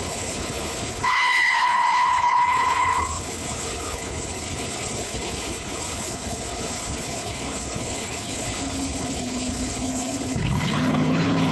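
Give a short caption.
Boeing 777 jet engines running at taxi power: a steady rumble with a constant whine.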